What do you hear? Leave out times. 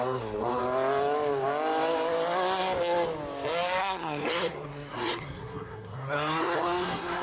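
Rally car engine driven hard along a stage: its note climbs steeply, drops at each gear change or lift off the throttle, and climbs again.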